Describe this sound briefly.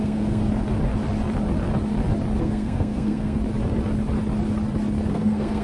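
Small boat's outboard motor running at cruising speed, a steady hum under the rush of water along the hull and wind on the microphone.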